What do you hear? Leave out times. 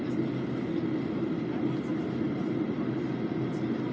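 Steady jet airliner cabin noise heard from a window seat during descent: an even low rush of engine and airflow with a faint steady high tone over it.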